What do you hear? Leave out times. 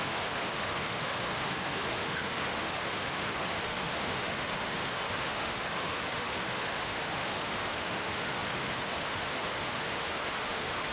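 Steady rain falling, an even hiss of rain with a few single drops standing out now and then.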